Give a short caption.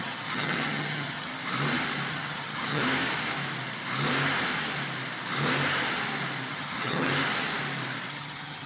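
A Mini's 1293cc A-series four-cylinder engine idling steadily.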